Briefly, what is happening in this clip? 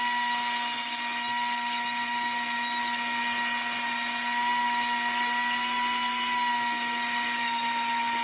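Dremel rotary tool with a flex-shaft handpiece running at speed, a steady high whine as the bit strips bark from a wooden branch.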